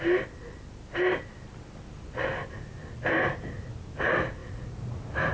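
A woman gasping for breath in fright, about six sharp gasps roughly a second apart, a few with a short whimper: panting from a nightmare.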